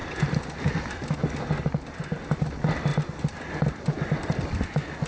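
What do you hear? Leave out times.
A road bicycle ride heard from the bike: dense, irregular knocking and rattling from road vibration over a steady low rumble of tyres and wind.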